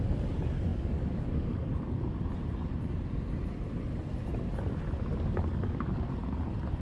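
Wind buffeting the camera's microphone, a steady low rumble, with a few faint ticks about four and a half seconds in.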